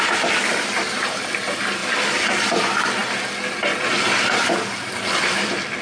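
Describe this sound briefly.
Beef chunks sizzling as they fry in spiced masala in an aluminium pressure cooker, stirred with a wooden spoon that scrapes and knocks against the pot.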